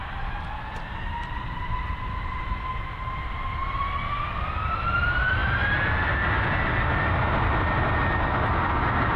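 The twin CFM56 turbofans of an Airbus A321-200 spooling up as thrust is applied for departure. A whine rises in pitch over the first six seconds and then holds steady, while the jet roar grows clearly louder.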